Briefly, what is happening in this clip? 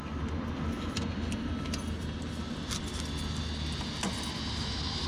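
Hand tools clicking and knocking against metal under the front of the pickup: a few scattered short clinks.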